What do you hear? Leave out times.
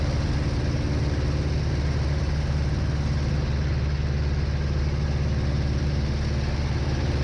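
1947 Aeronca Champ's small four-cylinder air-cooled engine and propeller running loud and steady at takeoff and climb power as the plane lifts off and climbs out.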